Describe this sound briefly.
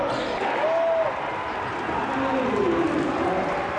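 A basketball being dribbled on a hardwood gym floor, with a crowd of voices chattering and shouting in the gym around it.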